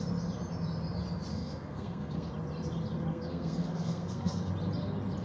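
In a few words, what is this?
birds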